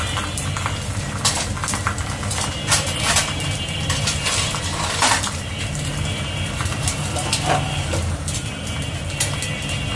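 Eggs frying in oil on a cast-iron tawa, with irregular crackles and pops over a steady low hum from the gas burners. A sharper click stands out about four and a half seconds in.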